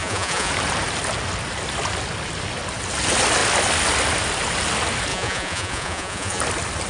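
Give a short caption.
Small sea waves washing in over a rocky shore.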